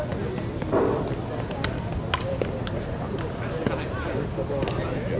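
Outdoor ambience of indistinct distant talk, with several sharp knocks and taps scattered at irregular intervals.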